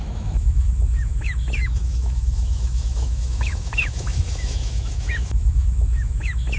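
Ducklings peeping: short, high calls that come in small clusters of two or three every second or two, over a steady low rumble.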